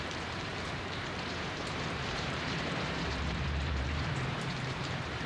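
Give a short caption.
Steady rain pattering on wet pavement.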